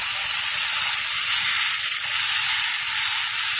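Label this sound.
dental drill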